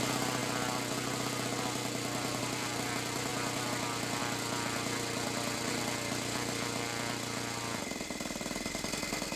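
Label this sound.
electric starter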